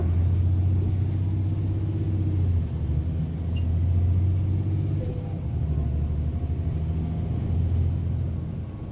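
Diesel engine of a NABI 40-SFW transit bus, a Caterpillar C13 ACERT, droning under load from inside the passenger cabin as the bus drives along. Its low hum swells and dips briefly twice and eases near the end.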